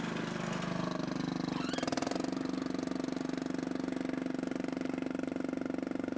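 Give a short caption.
Riding lawn mower engine running through a homemade four-tip exhaust, a loud steady drone. Its pitch dips and comes back up several times as the throttle changes.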